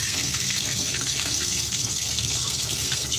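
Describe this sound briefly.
Chicken pakoras deep-frying in hot oil in a wok: a steady sizzle of bubbling oil as the pieces brown in the last stage of frying, nearly done.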